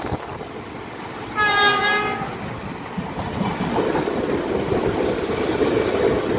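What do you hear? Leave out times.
Train horn.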